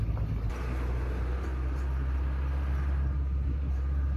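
Jeep engine and road noise heard while driving, a steady low drone that drops in pitch a little under a second in.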